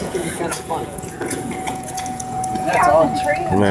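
Indistinct voices of people talking. A thin, steady tone starts about halfway through, and a louder voice with wavering pitch comes about three seconds in and again near the end.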